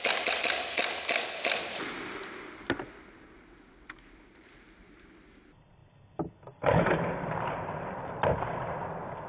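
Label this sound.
airsoft gun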